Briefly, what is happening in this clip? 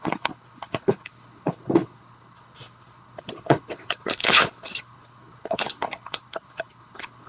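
Scattered small clicks and rustles of trading cards and plastic card holders or wrappers being handled.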